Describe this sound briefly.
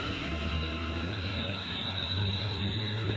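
London Midland Class 350 Desiro electric multiple unit pulling away from the platform: low rumble of the wheels with the high whine of its traction motors.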